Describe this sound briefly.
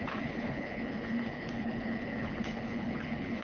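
A sheet of paper being folded and pressed flat by hand on a tabletop, giving a few short rustles and taps, over a steady background hum.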